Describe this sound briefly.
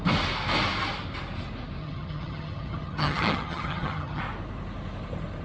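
Ford F-350 diesel pickup's engine running at low speed, heard from inside the cab as a steady low drone.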